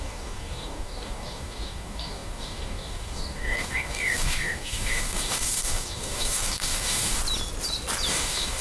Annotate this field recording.
Walking though dry grass to listen to the birds and the stillness of a sunny June day, with a light breeze during Lockdown in Norfolk in the UK. Recording made by sound artist Ali Houiellebecq.